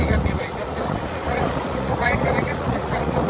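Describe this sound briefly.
Sport motorcycles riding at speed on a highway, their engines mixed with heavy wind rush on the microphone.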